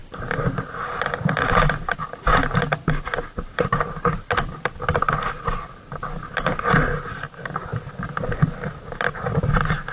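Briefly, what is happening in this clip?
Specialized mountain bike rolling down a dirt forest trail: irregular clicks, knocks and rattles of the bike jolting over stones and roots, over a faint hiss of tyres and air.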